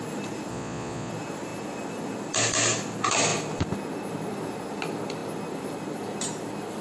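A steel spoon clinking and scraping against a steel bowl and a plate while curry is served, a short cluster of clatters about two and a half seconds in and a few lighter ticks later.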